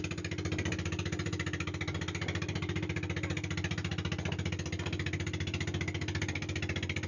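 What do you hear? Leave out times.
A small fishing boat's engine running steadily with a fast, even pulse while the boat is under way.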